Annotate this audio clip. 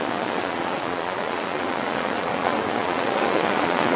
Ocean waves washing up on a Rocky California beach.